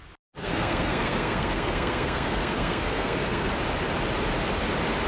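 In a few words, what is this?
waterfall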